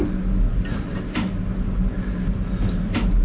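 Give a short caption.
Scattered metal clicks and knocks from hand work on a Ford Lehman diesel's stripped block as a piston is worked up and out of its cylinder, over a steady low hum.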